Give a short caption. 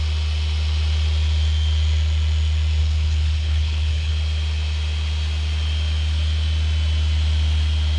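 Electric polisher with a foam pad running steadily, buffing polishing compound on a sealed concrete countertop: a low hum with a steady higher whine, rising and falling slightly in level.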